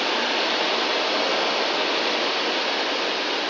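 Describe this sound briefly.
Granular fertiliser pouring from a big bag onto the mesh screen of a spreader hopper: a steady hiss.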